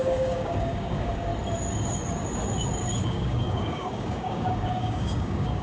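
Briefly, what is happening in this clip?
Alishan Forest Railway narrow-gauge steam train running, heard from on board as a steady low rumble of the wheels on the track.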